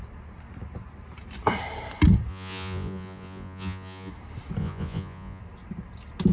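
Handling noises as plastic hose fittings and metal hose clamps are picked up and fitted: scattered light clicks and knocks, with one sharp knock about one and a half seconds in and another near the end.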